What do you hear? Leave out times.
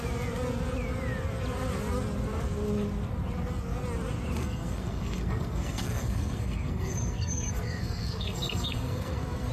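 A honey bee swarm humming steadily at close range: the low, even buzz of many bees as the swarm walks into a new hive box.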